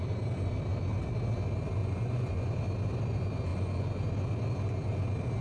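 Jet aircraft engines running steadily in flight: a deep rumble with a constant high whine.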